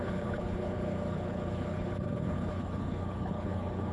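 Steady low electrical hum with faint hiss, with a small brief rustle about two seconds in.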